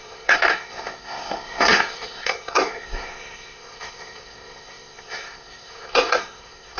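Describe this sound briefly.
Sharp clicks and taps from a hand handling a stainless-steel electric kettle.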